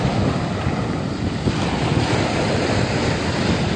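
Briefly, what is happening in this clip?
Small sea waves breaking and washing up a sandy beach.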